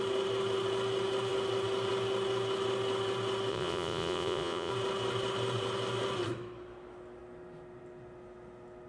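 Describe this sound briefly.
Aronson 2000 lb welding positioner's electric gear-motor drives running under power.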